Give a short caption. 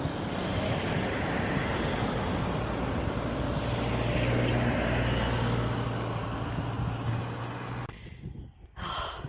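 Motor vehicle driving along at road speed.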